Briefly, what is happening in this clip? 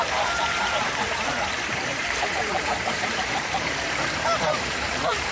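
Geese on the water honking a few times.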